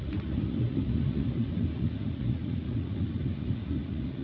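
Car driving on a rain-wet highway: a steady low rumble of road and engine noise.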